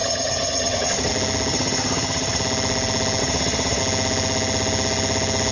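Distributor test stand's electric drive spinning a GM TBI distributor, with the sparks firing at the test gaps. The pitch rises about a second in as the RPM is turned up, then the machine runs steadily with a thin high whine.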